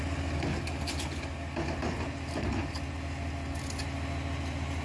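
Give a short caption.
A Peterbilt 348 garbage truck's diesel engine runs steadily behind a Heil Formula 5000 rear loader while plastic wheeled carts clank against the hydraulic cart tipper.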